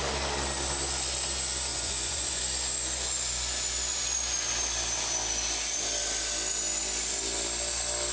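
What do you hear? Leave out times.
DHC-6 Twin Otter seaplane's twin turboprop engines heard from inside the cockpit on a landing approach: a loud, steady drone with a high turbine whine that wavers up and down in pitch.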